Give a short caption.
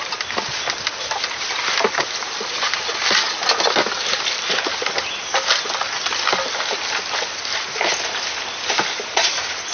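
Hands rubbing and squeezing chopped chilli, lemongrass and seasonings into a raw Muscovy duck in a metal tray.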